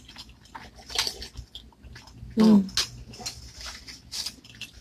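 Close-miked eating sounds of spaghetti being chewed, with wet mouth clicks and smacks scattered throughout. One short vocal "mm" comes about two and a half seconds in.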